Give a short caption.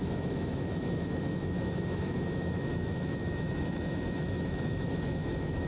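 Helicopter turbine engines and main rotor running, heard from inside the cabin: a loud, steady drone with high, steady whines.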